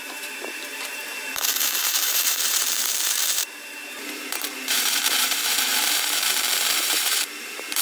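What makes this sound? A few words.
MIG welder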